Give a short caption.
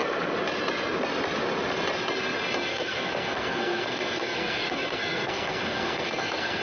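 A passenger train hauled by a Škoda-built ChS7 electric locomotive passing at speed. Its wheels click over the rail joints in a fast, steady rhythm, with a steady high whine above.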